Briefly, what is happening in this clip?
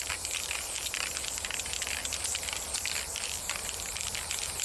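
Aerosol spray-paint can spraying in long hissing bursts.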